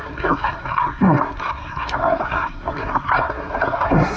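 Shallow lake water sloshing and gurgling in irregular small movements, with light splashes as freshly released tilapia stir in it.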